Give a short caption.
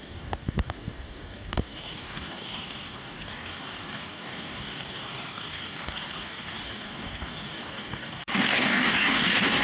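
Running water.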